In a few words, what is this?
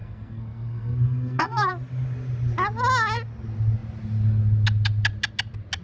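cockatoo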